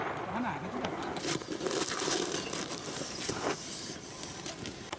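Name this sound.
shotgun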